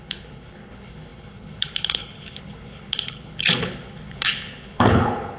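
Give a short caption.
Hand crimping tool clicking and snapping in irregular bursts as it is worked onto a yellow ring terminal for a replacement ground cable.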